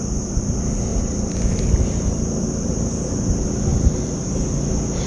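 Steady high-pitched chorus of insects, crickets or similar, over a low rumbling noise.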